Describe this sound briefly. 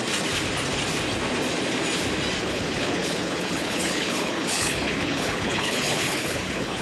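Freight train of loaded sugarcane hopper cars rolling past at steady speed: a continuous rumble with the wheels clacking over rail joints.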